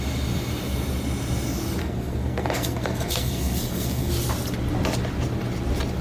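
A sheet of watercolour paper being lifted and turned around on a plastic tray: a few light papery rustles and taps through the middle, over a steady low hum.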